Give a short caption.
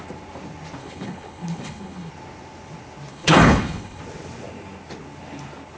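Someone rummaging among shelves and boxes.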